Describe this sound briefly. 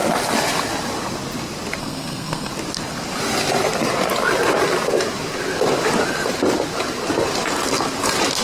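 Footsteps crunching on crushed-stone gravel.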